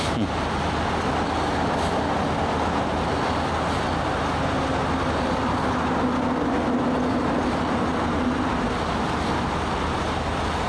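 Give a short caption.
Steady road traffic and vehicle engine noise under a constant low hum.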